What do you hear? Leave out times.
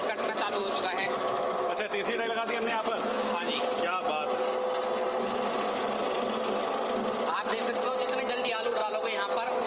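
Electric potato slicing machine running with a steady motor hum, with people talking over it.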